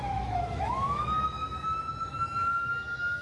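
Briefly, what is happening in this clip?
Emergency vehicle siren sounding a slow wail: the pitch snaps up quickly.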